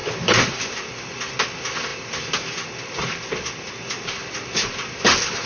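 Compact stainless-steel mini fridge door pushed shut with a thud about half a second in, followed by a few lighter knocks and clicks, two sharper ones near the end.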